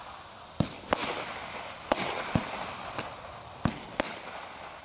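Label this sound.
fireworks cake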